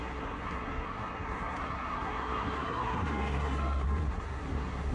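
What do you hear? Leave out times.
Road traffic, cars passing one after another on a town street.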